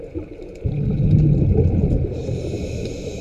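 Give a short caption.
Scuba diver breathing through a regulator underwater.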